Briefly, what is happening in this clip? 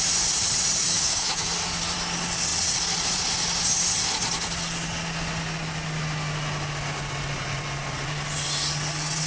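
Turbocharged Toyota Avanza Veloz 1.5's four-cylinder engine pulling at highway speed, heard from inside the cabin: a steady engine note under a loud high hiss of turbo spooling, with the treble boosted.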